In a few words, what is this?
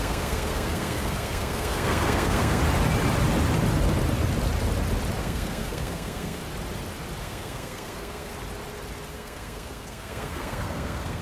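ambient noise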